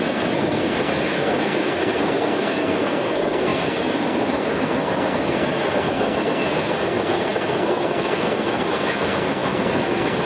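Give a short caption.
Freight cars of a long mixed freight train rolling past, a steady rumble and clatter of steel wheels on the rails.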